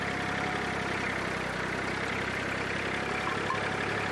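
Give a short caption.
IMT 539 tractor's three-cylinder diesel engine running steadily while pulling a plough.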